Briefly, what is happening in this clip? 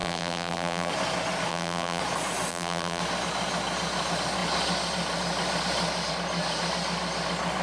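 Diesel railcar engine running steadily as the passenger train rolls slowly past at close range.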